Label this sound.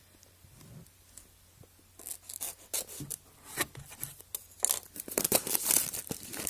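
plastic wrap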